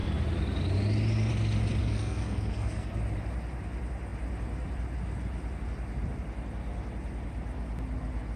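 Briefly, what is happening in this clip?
2017 Corvette Grand Sport's 6.2-litre V8 idling steadily while its power convertible top folds down.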